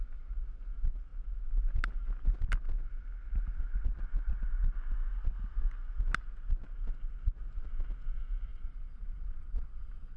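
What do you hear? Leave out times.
Wind buffeting the microphone of a GoPro on a moving bicycle, a constant low rumble, with the bike rattling and clicking as it rolls over the sidewalk; a few sharper clicks stand out.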